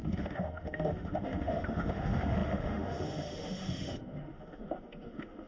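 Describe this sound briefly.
Scuba diver breathing through a regulator underwater: a long gurgle of exhaled bubbles.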